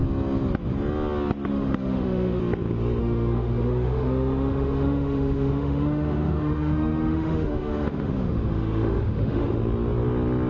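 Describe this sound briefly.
Dirt bike engine running at speed.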